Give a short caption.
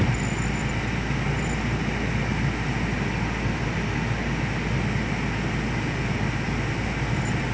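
Steady engine and tyre noise heard from inside a car's cabin while it drives along a highway.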